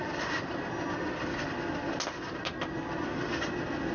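Hand-cranked forge blower running steadily, a whirring rattle as it feeds air into the fire to get it going. Two sharp clicks come a little after two seconds in, about half a second apart.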